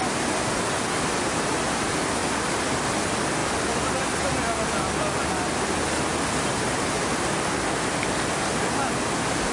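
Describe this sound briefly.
Steady rushing of the flooded Evinos river, its brown floodwater churning past an eroding bank.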